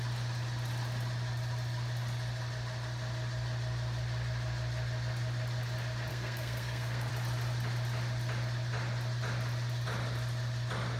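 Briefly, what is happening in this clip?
Bifold hangar door closing: its lift motor runs with a steady hum while the door lowers.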